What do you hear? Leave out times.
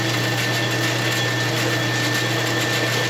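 Metal lathe running steadily, its motor and drive giving a steady hum with a high whine as the spindle turns a Stihl MS661 chainsaw piston in a holder.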